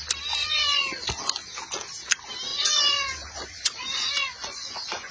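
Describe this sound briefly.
Close-up eating sounds, chewing and sharp clicks.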